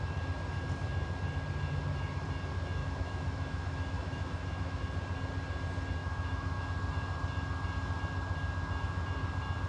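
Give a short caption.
Amtrak GE Genesis diesel locomotive running steadily while standing at a grade crossing: a constant low engine rumble with a steady whine on top. The crossing bell rings faintly and repeatedly through it.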